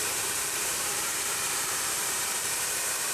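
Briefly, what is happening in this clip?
Steam venting from a steam-heated block-moulding machine as the block is steamed in its mould: a loud, steady hiss that does not let up.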